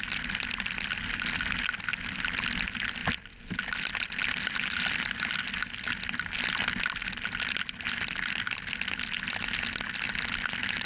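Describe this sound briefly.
Heavy rain and road spray hitting the camera's waterproof housing on a moving motorcycle: a dense, steady crackling hiss. A low steady drone from the KTM Duke 200's single-cylinder engine runs underneath.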